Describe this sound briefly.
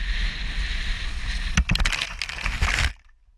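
Mountainboard riding fast over rough grass: a steady rumble of the pneumatic tyres with wind rushing over the microphone and a few sharp knocks from bumps. The noise builds.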